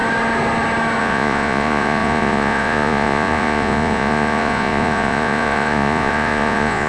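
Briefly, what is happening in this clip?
Electric pusher motor of a Sky Surfer RC glider running at steady throttle with a steady whine over rushing airflow, heard through a camera mounted on the plane.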